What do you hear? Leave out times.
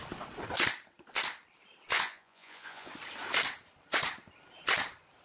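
Pneumatic brad nailer firing nails into pine boards.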